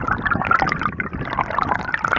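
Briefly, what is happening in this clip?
River current rushing and gurgling around a submerged camera, with many small clicks throughout.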